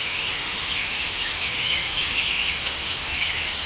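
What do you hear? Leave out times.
A large number of songbirds calling together in a dense, unbroken chorus of short chirps and chatter, over the steady hiss of a heavy downpour.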